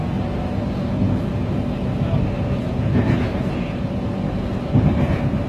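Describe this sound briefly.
Steady rumble of a moving passenger train heard from inside the coach.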